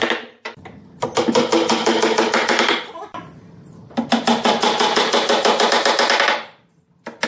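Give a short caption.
Rapid, evenly repeated knocks in several bursts as wooden dowels are driven into a pine chair seat.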